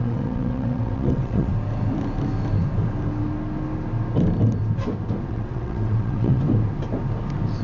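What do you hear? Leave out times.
E653-series limited-express electric train heard from inside the car as it pulls away from a station: the traction motors' whine climbs in steps as the train gathers speed, over steady running noise with a few knocks from the wheels on the track.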